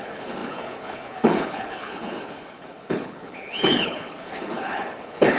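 Firecrackers bursting outdoors, four sharp bangs spaced a second or so apart, each with a short echoing tail. A brief whistle rises and falls about three and a half seconds in.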